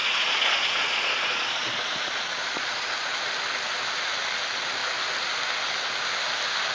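Ground-beef smash burger patties searing on a hot Blackstone flat-top griddle: a steady, even sizzle.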